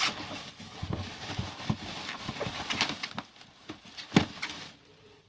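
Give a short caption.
Plastic bubble wrap rustling and crinkling as it is handled and pulled about inside a cardboard box, with a few sharp snaps.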